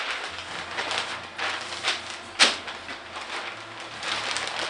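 Butcher paper rustling and crinkling as it is folded and creased by hand around a pork butt, with one sharp tap about two and a half seconds in.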